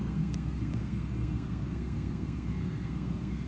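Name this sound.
airliner cabin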